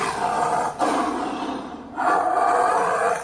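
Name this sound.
big cat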